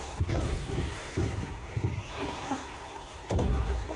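Tamiya TT-02 radio-controlled touring car's electric drivetrain whining, rising and falling in pitch as it speeds up and slows on a carpet track. A couple of sharp knocks come about half a second in and again near the end.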